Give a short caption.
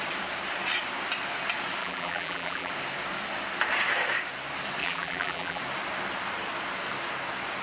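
Rice for plov sizzling steadily in a large kazan cauldron, its liquid boiling off. Scattered scrapes and clicks of a metal skimmer against the cauldron and rice come as the cook stirs and levels it.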